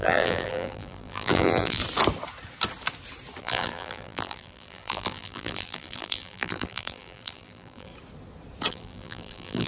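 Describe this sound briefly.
Dry leaves, twigs and brush crunching and rustling underfoot and in hand, with many scattered sharp snaps and clicks.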